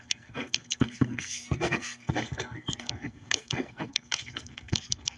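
Quick, irregular clicks and taps, several a second, over a faint steady hum.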